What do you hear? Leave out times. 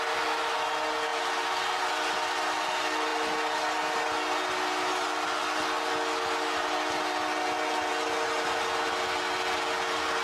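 Arena goal horn sounding continuously, a steady multi-tone blast signalling a home-team goal, over a loud, sustained crowd cheer.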